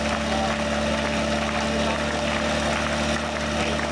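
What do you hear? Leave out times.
Portable fire pump's engine idling steadily on its base before a fire-sport attack run.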